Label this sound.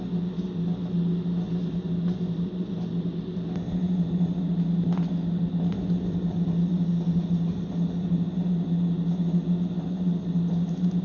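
machine hum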